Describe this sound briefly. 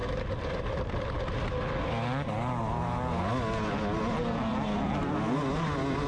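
Dirt bike engine heard from on board, revving up and dropping back again and again as the rider works the throttle around a motocross track.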